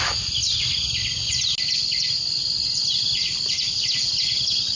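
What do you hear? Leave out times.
Outdoor insect chorus: a steady high-pitched drone with fast, evenly repeated high chirps running through most of it.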